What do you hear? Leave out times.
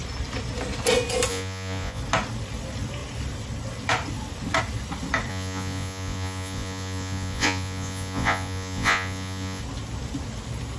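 A metal spoon knocking and scraping against a frying pan as chunks of boiled potato are turned. There are about ten sharp, irregular clinks.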